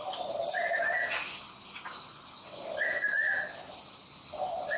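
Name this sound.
bird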